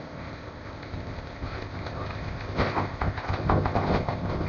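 Wooden roller coaster train rolling along its track out of the station, a steady low rumble of the wheels with a run of clacks and knocks about three seconds in.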